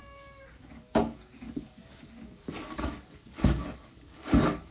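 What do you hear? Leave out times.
Pitchfork working straw bedding: a string of rustling swishes and dull thumps.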